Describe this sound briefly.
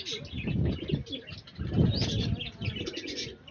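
Pigeons cooing in several louder low bursts, over a steady stream of short, high chirps from other birds.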